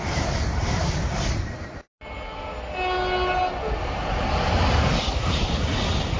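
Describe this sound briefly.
LNER Azuma high-speed trains running through a station at speed: a loud, steady rush of wheels on rail and air along the passing coaches, with a clickety-clack of the wheels.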